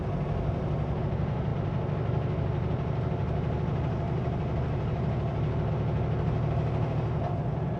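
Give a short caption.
Kenworth W900L semi truck's diesel engine running steadily while driving.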